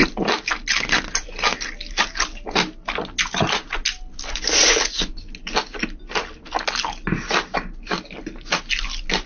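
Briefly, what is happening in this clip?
Close-miked chewing and crunching of spicy braised seafood with bean sprouts and rice.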